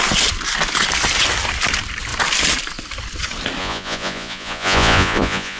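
Footsteps and rustling on the forest floor: leaf litter and undergrowth crackling irregularly underfoot and under hand, with a louder rustle about four and a half seconds in.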